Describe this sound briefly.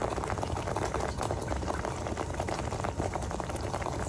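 Thick tomato sauce bubbling in a pot: steam rising through the sauce bursts at the surface in a continual, irregular stream of small pops.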